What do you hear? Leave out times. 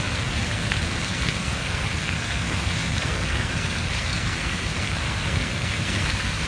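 Water fountain running: falling water splashing steadily into its basin.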